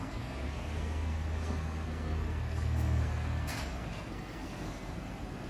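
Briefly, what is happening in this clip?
Road traffic: motor vehicle engines and tyres rumbling steadily.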